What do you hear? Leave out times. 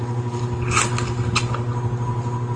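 Crispy fried chicken neck being chewed and picked apart by hand: scattered sharp crunches and crackles of the fried skin and bones.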